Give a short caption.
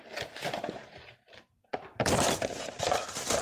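Headphone packaging being handled.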